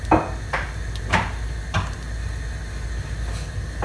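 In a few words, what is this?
hand rubbing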